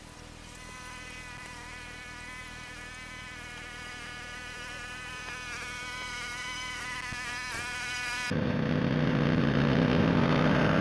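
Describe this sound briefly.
Lawnmower engine sound sped up with the time-lapse footage, heard as a high, insect-like buzzing drone that slowly grows louder.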